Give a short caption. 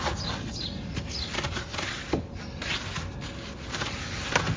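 Long-handled wheel brush scrubbing a soapy alloy wheel between the spokes: irregular swishing, scraping strokes.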